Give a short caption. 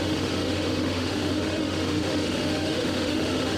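Diesel engine of a Plasser PBR-400 R ballast regulator running steadily under load as the track machine works along the rails.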